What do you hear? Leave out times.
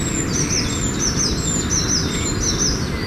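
Wild songbirds singing in repeated bursts of quick, falling high chirps over faint steady outdoor background noise.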